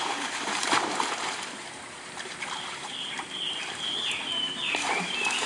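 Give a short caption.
Water splashing and trickling as a baby monkey swims.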